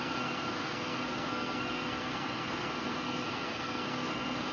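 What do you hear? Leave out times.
Tow truck's engine idling steadily.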